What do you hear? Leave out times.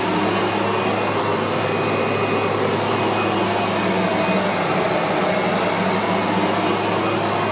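Kirby G3 upright vacuum running steadily with its buffing head fitted, polishing a freshly waxed laminate floor; a continuous motor noise whose tone wavers slowly.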